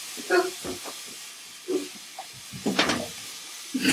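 A steady hiss with a few short breathy sounds from people, the loudest about three seconds in.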